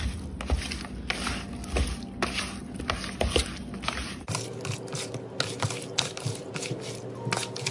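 Raw shrimp being mixed by hand with dry seasoning in a plastic bowl: faint, irregular squishing and small clicks as the shrimp are squeezed and tossed against the bowl.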